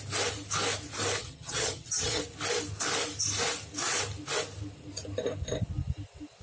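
Spoon stirring crisp fried poha (flattened rice) in a stainless steel bowl, a crispy rustling scrape about three strokes a second. The stirring stops about four and a half seconds in.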